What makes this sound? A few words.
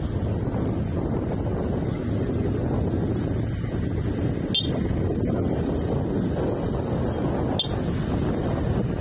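motorcycle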